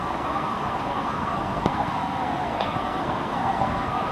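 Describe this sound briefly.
Steady outdoor background noise: an even, low hum with no distinct events.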